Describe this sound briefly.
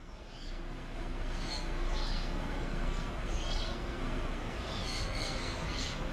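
Aviary birds chirping.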